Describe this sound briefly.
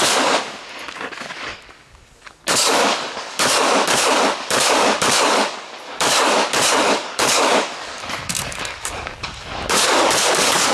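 Pistol shots fired in quick succession during a practical-shooting stage, each one echoing.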